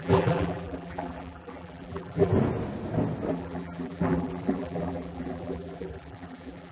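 Thunderstorm: three claps of thunder about two seconds apart, each rolling off into a rumble, over steady rain.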